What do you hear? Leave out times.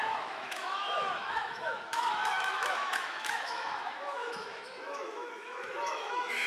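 Gym crowd talking and shouting.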